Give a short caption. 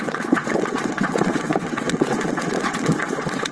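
Underwater ambience: a constant dense crackling of small rocks rolling across the sea floor as the current and tide move them.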